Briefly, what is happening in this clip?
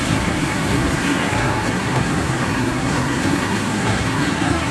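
Small engine of a chain-driven utility cart running steadily as it drives along at low speed.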